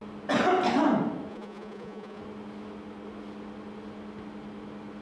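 A short, loud, voice-like burst about half a second in, its pitch bending up and down, then a steady hum with several fixed tones.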